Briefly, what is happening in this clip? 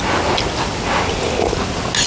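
Close-miked eating: crunchy bites and chewing of spicy snail salad and raw vegetables, with many small crackles.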